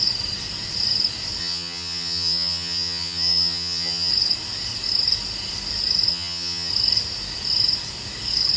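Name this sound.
cricket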